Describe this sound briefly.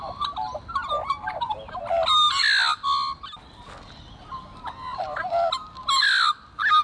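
Australian magpies singing, carolling and warbling. A run of rich notes that glide up and down.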